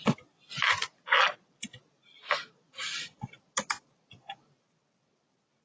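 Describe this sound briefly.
Computer keyboard typing: irregular keystrokes.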